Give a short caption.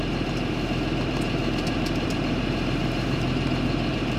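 Claas Jaguar 950 self-propelled forage harvester chopping maize, with a tractor hauling the silage trailer alongside; the engines run in a steady drone with a constant hum.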